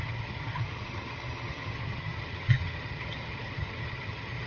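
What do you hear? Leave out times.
Steady rush of whitewater river current around a moving kayak.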